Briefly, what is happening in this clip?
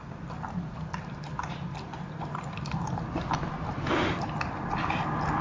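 Dog lapping and chewing soft food from a bowl as it is spoon-fed.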